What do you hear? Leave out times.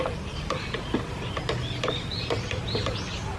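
Wooden spatula scraping and knocking against a frying pan in irregular clicks as food is stirred and scooped out, with birds chirping now and then in the background.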